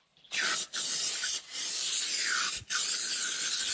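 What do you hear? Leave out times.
Aerosol degreaser spraying with a steady hiss into a motorcycle's rear drum brake to clean the braking surface.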